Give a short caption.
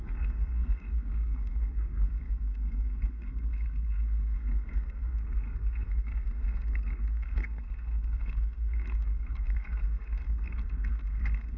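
Wind buffeting the microphone of a camera riding on a mountain bike moving along a dirt trail: a loud, steady low rumble. Over it runs the noise of tyres on dirt, with scattered sharp clicks and rattles from the bike going over bumps.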